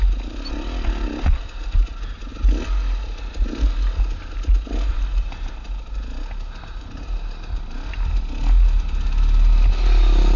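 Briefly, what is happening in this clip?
Dirt bike engine running under changing throttle over rocky ground, with stones clattering and knocking under the tyres and a heavy low rumble throughout.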